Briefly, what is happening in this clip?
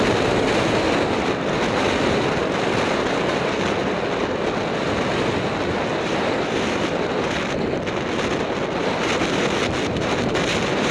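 Wind rushing over an action camera's microphone during a fast road-bike descent.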